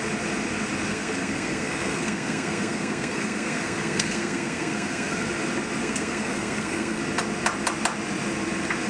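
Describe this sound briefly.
Steady mechanical drone, like a running fan or heater motor.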